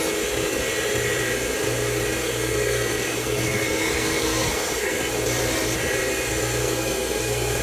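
Bench grinder running steadily, its spinning wheel scouring rust off a steel pipe wrench pressed against it, a constant motor hum under a rough abrasive hiss.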